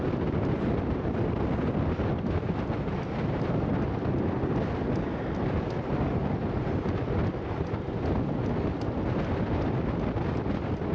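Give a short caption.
Steady wind rushing over the microphone of a handlebar-mounted camera on a road bike riding at speed.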